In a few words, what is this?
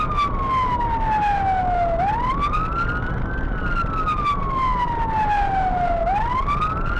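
siren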